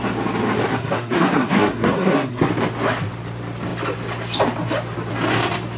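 Polystyrene foam packing insert scraping, creaking and squeaking against the cardboard walls of a large box as it is worked loose and lifted out, with a few sharper squeaks near the end, over a steady low hum.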